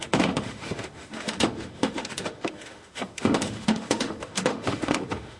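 Irregular knocking, scraping and clattering of a block and tubing being worked into place inside a metal aircraft wing around the spar.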